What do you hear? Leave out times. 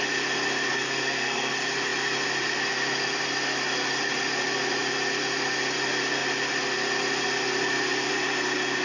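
Combined rice mill running continuously with a steady machine hum and a high whine.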